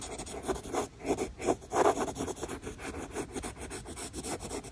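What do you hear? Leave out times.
A Prismacolor Cream colored pencil is rubbed over cartridge paper in quick, light, continuous scratchy strokes, layering cream over yellow. It stops briefly a few times between strokes.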